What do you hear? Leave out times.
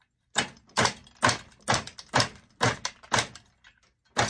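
Hand-turned flywheel glass cane cutter chopping a thicker glass cane into murrini slices.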